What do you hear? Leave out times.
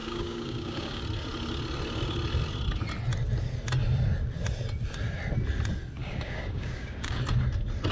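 Heavy wind rumble on the microphone as a single-speed cyclocross bike is ridden at race pace over rough ground, with frequent sharp knocks and rattles from the bike.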